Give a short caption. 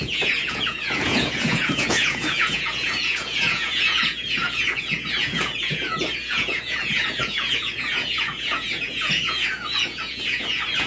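A crowd of young Cornish cross meat chicks peeping nonstop in their starter box, many high, short chirps overlapping.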